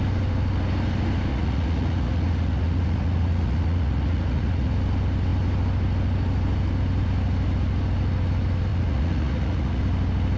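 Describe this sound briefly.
Harley-Davidson Breakout's Milwaukee-Eight 114 V-twin engine running steadily, a deep low exhaust note with no marked revving.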